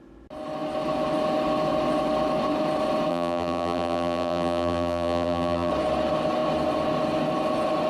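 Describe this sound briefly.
GEMA LZ 160 center lathe with its spindle and chuck turning.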